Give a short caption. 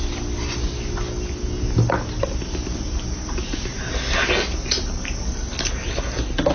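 A steady, high insect drone in the background, with scattered sharp clicks and crackles of longan shells being cracked and handled while a baby macaque eats.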